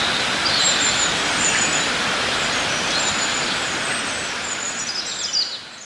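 Birds chirping in short high calls over a steady background hiss, fading out near the end.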